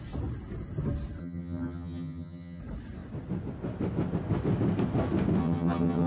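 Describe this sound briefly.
Model railway train running past, its wheels clicking rapidly over the rail joints.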